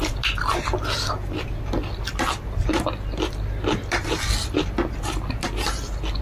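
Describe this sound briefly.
Close-up chewing of a mouthful of rice and vegetables eaten by hand, with many soft, irregular mouth clicks and smacks.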